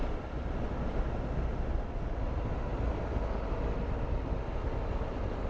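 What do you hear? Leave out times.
Triumph Tiger Explorer 1200's three-cylinder engine pulling on the road, its note climbing in pitch under acceleration several times and dropping back between, over a heavy low rush of wind and road noise.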